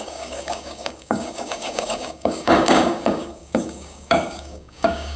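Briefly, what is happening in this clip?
Wooden spoon mashing and stirring banana in a non-stick frying pan.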